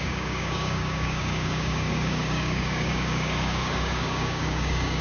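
Gas engine of a soft wash pump system running at a steady speed, with a constant hiss of water spraying from the nozzle. The soap mix has not yet reached the nozzle, so it is still spraying plain water.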